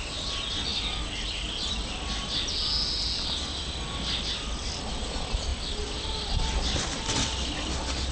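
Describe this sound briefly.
Two puppies wrestling on grass.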